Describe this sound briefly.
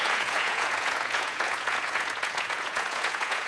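Studio audience applauding: sustained, even clapping from many hands at a steady level.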